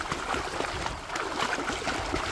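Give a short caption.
Irregular splashing and sloshing of a dog wading through shallow floodwater, with a person's footsteps splashing through the water behind it.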